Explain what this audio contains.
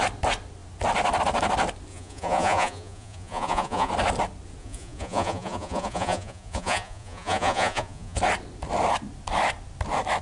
Pen on paper, clicking pen and tumbling it around